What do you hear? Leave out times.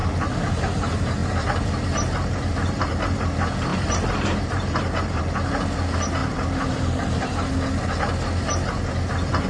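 Heavy diesel engine sound of RC construction models, a bulldozer and an excavator, running steadily with a rapid knocking chug.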